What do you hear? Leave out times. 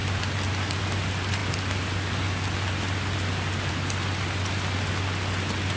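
Steady rain falling on grass and foliage: an even hiss dotted with frequent sharp, close drop hits, over a steady low hum.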